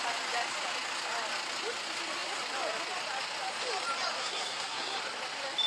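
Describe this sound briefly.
A small truck's engine running steadily under many voices talking at once.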